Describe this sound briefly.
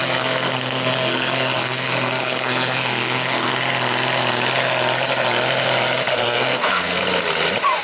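Diesel engine of a 3.6-ton supersport-class pulling tractor running hard at a steady pitch while it pulls the sled, its stacks pouring black smoke.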